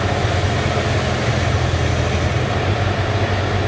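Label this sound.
excavator engine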